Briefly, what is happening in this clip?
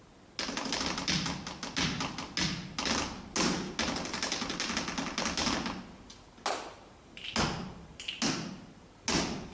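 Flamenco footwork (zapateado) in flamenco shoes on a stage floor.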